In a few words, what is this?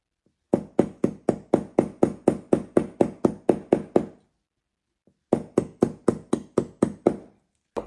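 wood chisel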